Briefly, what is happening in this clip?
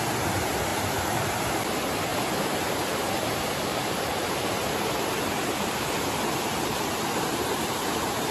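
A rocky mountain stream rushing over boulders, a steady wash of water.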